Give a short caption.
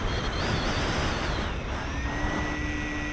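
Wind rushing over an onboard camera on a Multiplex FunCub electric RC plane in flight, with the whine of its electric motor and propeller.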